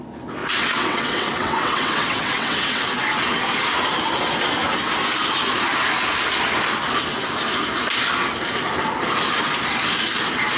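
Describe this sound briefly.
Carrera GO!!! 1:43 slot car, a Chevrolet Corvette Z06/C7.R model, running laps on a plastic slot track: a steady whirring and rattling of its small electric motor and wheels on the track, with three sharp clacks along the way.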